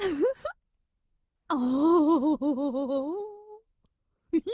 AS069238 awe
voice of user AS069238
amazement, astonishment, awe, voice, woman, wonderment, wordless